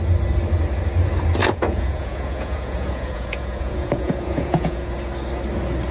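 Clicks and knocks of truck air-line couplings being handled and connected to a trailer's coupling heads, one sharper knock about two seconds in, over a steady low rumble.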